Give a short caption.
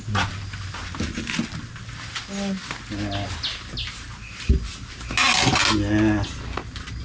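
Wooden foot-operated pounder (a treadle mortar and pestle) being worked by foot to mash ingredients for elephant vitamin balls. It gives three sharp knocks.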